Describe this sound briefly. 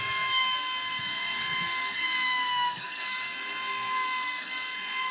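Makita trim router running and cutting into the edge of a pine board, a steady high whine over a hiss, with small dips in pitch.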